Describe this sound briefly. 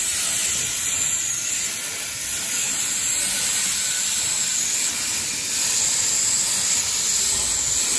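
Steam hissing steadily from a Hunslet quarry steam locomotive as clouds of it escape low around the cylinders.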